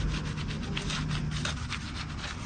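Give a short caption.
Toothbrush scrubbing a box truck's aluminum rub rail, quick back-and-forth strokes of bristles on metal, working off rust and old letter glue.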